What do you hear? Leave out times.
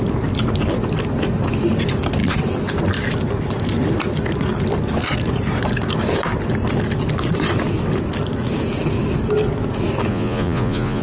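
Eating sounds from two people eating mutton curry and rice by hand: chewing and biting with wet mouth smacks, and fingers mixing rice on the plates.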